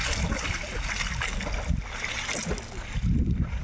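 A swimmer's arm strokes splashing in open water, uneven and repeated, with wind rumbling on the microphone.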